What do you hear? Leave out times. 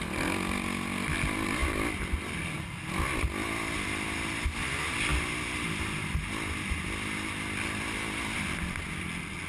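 Dirt bike engine revving up and down as it is ridden.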